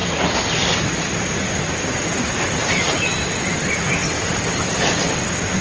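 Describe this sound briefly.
Water sprinkling from a plastic watering can's rose onto leafy vegetables, a steady hiss of spray and patter on the leaves. A continuous high-pitched insect drone runs underneath.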